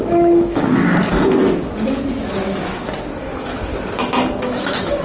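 Rummaging in a handbag and pulling out a paper envelope: a rustling stretch in the first half, then a few sharp clicks and knocks against the glass table near the end.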